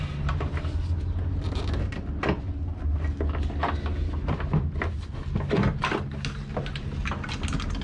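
A 2G DSM's brake booster and master cylinder being worked loose and lifted out of the engine bay: irregular knocks, clicks and scrapes of the unit against the surrounding lines and parts, with a few sharper knocks in the second half, over a low steady hum.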